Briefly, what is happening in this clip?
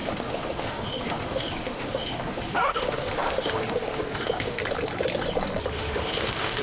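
Water running and splashing steadily, with a few short knocks.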